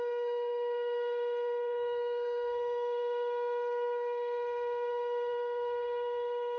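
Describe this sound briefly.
Federal Signal single-tone electromechanical warning siren sounding during its monthly test, held at a steady pitch with no rise or fall.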